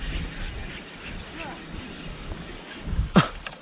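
Spinning fishing reel being handled and wound, its gears and handle clicking, under wind buffeting the microphone. A brief shout about three and a half seconds in.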